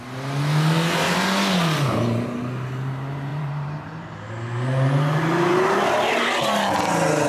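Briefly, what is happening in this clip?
Renault Sport cars, among them a Mégane 3 RS and a Renault 5 Turbo, accelerating hard away one after another, about six passes in all. In each, the engine note climbs and falls back at each upshift before rising again.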